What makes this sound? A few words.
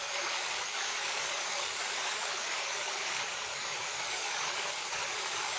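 creek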